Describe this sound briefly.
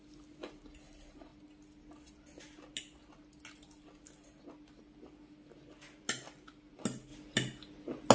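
Eating sounds: a metal fork clinking and scraping against a glass bowl and a plate, with chewing and crunching of rice, greens curry and fresh cucumber-and-tomato salad.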